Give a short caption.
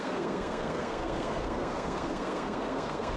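Steady rush of river water.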